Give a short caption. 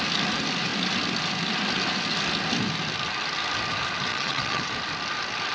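Riding noise from a Lynskey Helix road bike rolling on concrete pavement: a steady rush of wind on the camera microphone with tyre hum.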